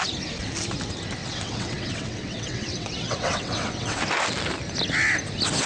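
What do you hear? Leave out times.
Footsteps in sandals crunching on stony dirt ground: a handful of separate crunches and scuffs.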